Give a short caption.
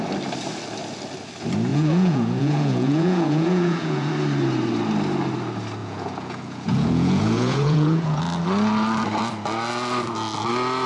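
Mitsubishi Pajero rally car's engine revving hard, its pitch climbing and dropping again and again through gear changes, with tyre and gravel noise underneath.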